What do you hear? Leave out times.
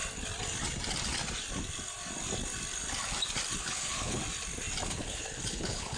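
Electric downhill mountain bike running fast over a rough dirt trail: a steady low rumble of wind and tyre noise, with irregular rattles and knocks from the bike jolting over bumps and stones.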